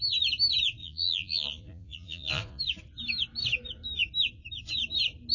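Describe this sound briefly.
A brood of Nattu kozhi (Indian country chicken) chicks peeping: short, high cheeps in quick succession, many overlapping.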